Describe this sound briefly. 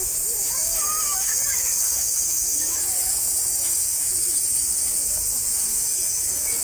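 Steady, high-pitched drone of a summer cicada chorus, with people talking faintly in the background.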